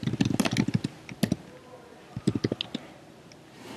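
Computer keyboard typing: a quick run of keystrokes through the first second, a single one about one and a half seconds in, and a short burst around two and a half seconds in.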